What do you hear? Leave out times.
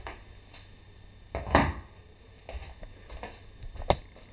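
Irregular light knocks and bumps, about nine of them.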